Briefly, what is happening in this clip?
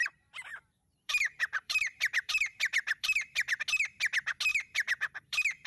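Grey francolins calling.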